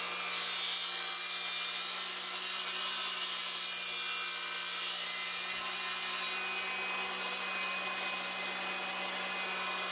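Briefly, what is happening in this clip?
A power tool cutting or shaping wood, running steadily at an even level.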